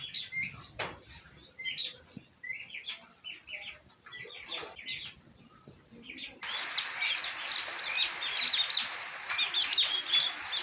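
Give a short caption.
Turkey poults peeping: many short, high chirps repeating over and over.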